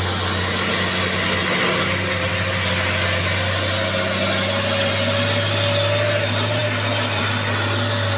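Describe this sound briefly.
Heavy trucks' diesel engines running with a steady low drone as a tanker truck approaches and passes.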